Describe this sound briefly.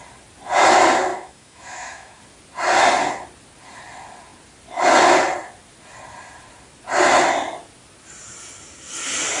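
Lion's breath (simhasana).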